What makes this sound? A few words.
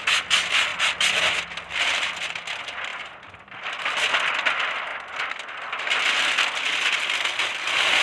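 window film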